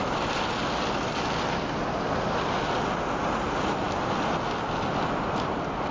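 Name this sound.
rain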